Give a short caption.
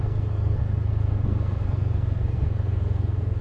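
Motorcycle engine running steadily while being ridden, picked up close from the rider.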